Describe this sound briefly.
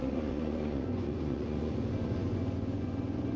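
Yamaha Ténéré 700's parallel-twin engine running at a steady pace while riding, with a rush of wind and road noise.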